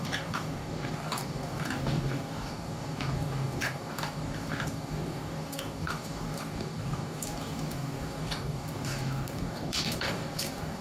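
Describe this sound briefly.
Close-miked biting and chewing of homemade ice cream bars in a thick, crispy purple coating, with sharp crackles as the hard shell breaks between the teeth and softer chewing of the ice cream inside.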